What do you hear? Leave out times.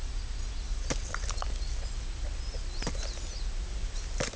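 A gull's beak pecking and tapping at pork chop bones on a stone slab right beside the microphone.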